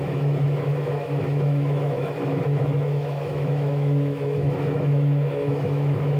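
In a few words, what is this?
blender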